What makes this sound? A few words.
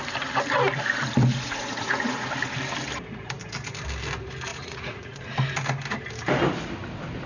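kitchen water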